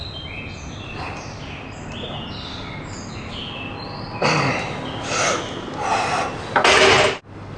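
A lifter's hard, forceful breaths while straining through a set on a gym machine: four bursts in the second half, the last the loudest, cutting off abruptly. Faint high chirping tones sound in the first half.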